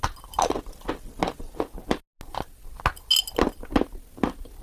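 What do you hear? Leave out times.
Close-miked biting and chewing of a crunchy dessert: a steady run of crisp crunches with wet mouth sounds and a few sharper, louder bites. The sound drops out briefly a few times.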